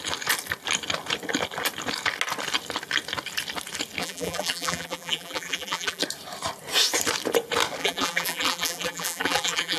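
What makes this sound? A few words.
chewing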